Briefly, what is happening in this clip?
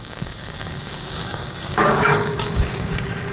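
Tomahawk ribeye sizzling steadily on a hot charcoal grill grate while it is mopped with an oil-and-vinegar basting liquid. A few knocks and clatters sound over the sizzle.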